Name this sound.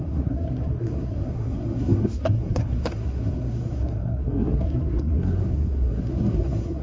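vehicle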